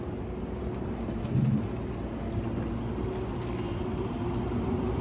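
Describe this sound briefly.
Mini digger's diesel engine running steadily as it digs out the blocked drain pipe.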